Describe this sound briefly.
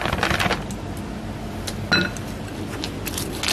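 Wooden chopsticks stirring shredded cabbage, batter and squid in a glass bowl, with many sharp clicks and scrapes against the glass. Later, an okonomiyaki sizzling as it fries in a pan.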